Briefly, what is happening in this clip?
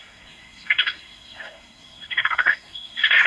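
Raccoon calling.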